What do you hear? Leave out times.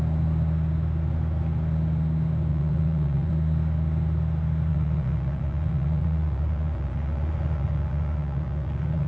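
Loud, steady low rumble with a deep droning hum that wavers slightly.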